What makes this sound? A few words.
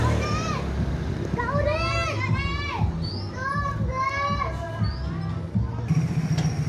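engine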